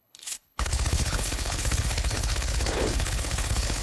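Machine gun firing a long, rapid, continuous burst of shots that begins about half a second in, after a brief noise just before it.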